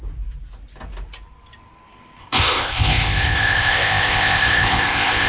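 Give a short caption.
GM LS-series V8 fitted with individual throttle bodies being cranked on the starter.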